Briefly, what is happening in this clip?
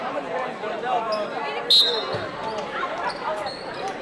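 Spectators talking and calling out throughout a basketball game in a gym, with the sharp knocks of the ball bouncing on the hardwood court now and then, all echoing in the hall.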